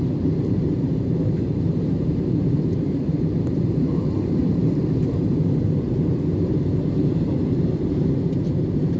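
Steady drone of a jet airliner in flight, heard from inside the passenger cabin: engine and airflow noise.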